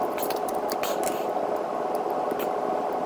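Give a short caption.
Sped-up handling of a small plastic item.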